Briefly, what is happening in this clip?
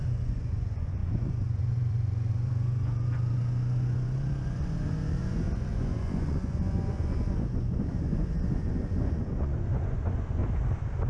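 Yamaha YZF-R25's parallel-twin engine pulling away and accelerating.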